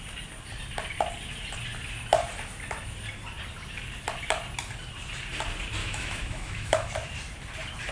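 A metal spoon beating a wet minced-pork and fish-roe mixture in a stainless steel bowl, with sharp clinks of spoon on bowl at irregular moments, the loudest about two seconds in and again about six and a half seconds in.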